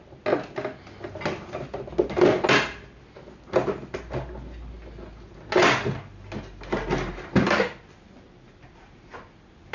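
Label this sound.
printer cover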